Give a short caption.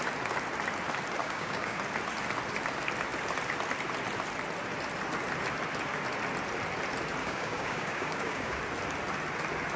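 An audience applauding steadily, many hands clapping at once in a dense, unbroken stream.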